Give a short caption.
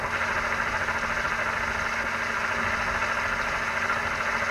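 Steady running of a small turbine helicopter and the engine-driven aerial tree saw hung beneath it. The rotor, turbine and the saw's spinning circular blades blend into one even mechanical sound.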